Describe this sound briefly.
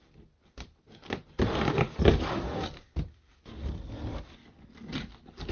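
Cardboard shipping box being opened by hand: packing tape tearing, flaps pulled open and cardboard scraping, in a string of irregular rustles and rips.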